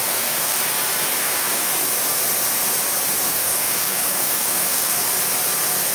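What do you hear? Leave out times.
Gas torch flame burning with a steady hiss.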